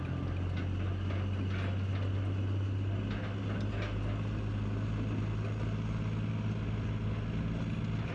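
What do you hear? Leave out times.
Semi truck engine pulling away and accelerating with a loaded trailer, a steady drone with a high whine that rises with engine speed.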